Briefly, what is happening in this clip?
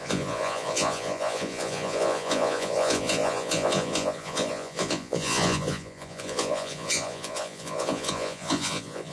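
Steel ladle stirring and scraping gram flour (besan) as it roasts in oil in a metal pot, with irregular clinks of the ladle on the pot over a light sizzle. The besan is being fried until it turns brown, the first stage of making kadhi.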